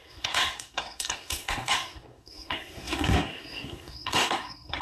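Clinks and knocks of a screwdriver and a Husqvarna 266XP chainsaw crankcase being handled and turned over on a workbench, with one heavier thump about three seconds in as the case is set down.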